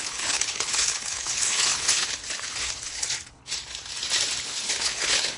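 Packaging crinkling and rustling as a kit's contents are handled, with a short lull about three and a half seconds in.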